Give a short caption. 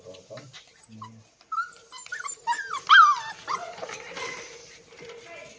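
Labrador puppies whining in short high-pitched cries.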